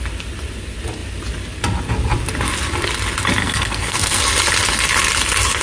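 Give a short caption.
Food sizzling in hot pans: a ham slice frying on a nonstick griddle (comal) while a spatula presses and scrapes it.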